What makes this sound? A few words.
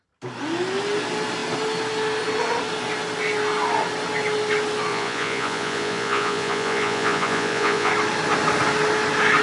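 vacuum cleaner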